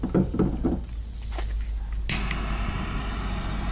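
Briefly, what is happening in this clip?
Small handheld butane torch being lit: a few soft handling knocks.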